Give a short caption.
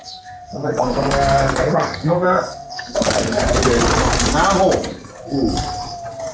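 Spotted doves cooing.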